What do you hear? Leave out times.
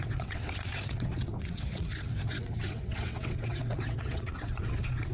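Golden snub-nosed monkeys chewing and tearing crisp lettuce leaves: a steady run of small crunches and crackles.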